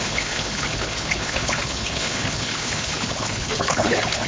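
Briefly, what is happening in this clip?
Water trickling and splashing steadily at the surface of a garden fish pond where the fish are feeding on floating pellets.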